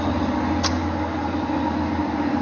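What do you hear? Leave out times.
TransPennine Express Class 185 diesel multiple unit running through the station, its underfloor diesel engines giving a steady drone.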